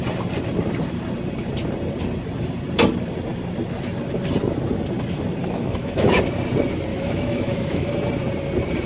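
Wind and choppy sea water around a small fishing boat, a steady rushing noise, with two sharp knocks about a third and two thirds of the way through. A faint steady whine comes in after the second knock and holds to the end.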